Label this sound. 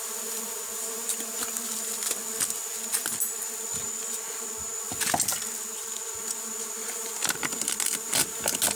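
bees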